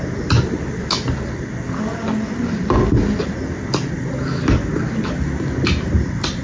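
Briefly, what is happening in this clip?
Metal spoon clinking and scraping in a bowl of chatpate, a spicy puffed-rice snack, along with close-up chewing of the crunchy mix.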